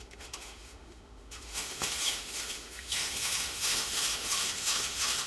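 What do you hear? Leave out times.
Scratchy rustling with many scattered clicks and no voices.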